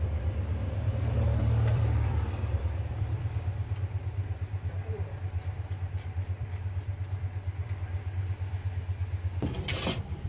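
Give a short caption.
Suzuki Carry's four-cylinder engine running with its new timing belt fitted.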